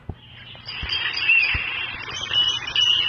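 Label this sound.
wildlife chorus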